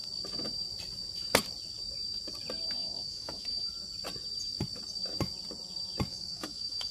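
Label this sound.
rooster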